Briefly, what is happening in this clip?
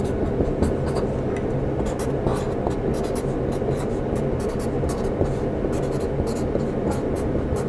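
Felt-tip permanent marker writing on a card.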